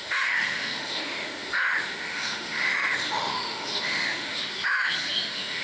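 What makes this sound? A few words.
crow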